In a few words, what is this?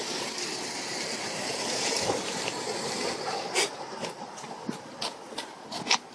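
vehicle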